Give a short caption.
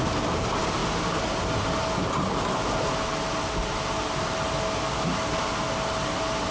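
Inside a tram at a standstill: a steady hum with a constant high whine.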